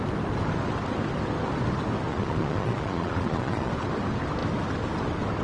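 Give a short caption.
Stream water rushing and splashing over and between granite boulders, a steady, even rush of running water.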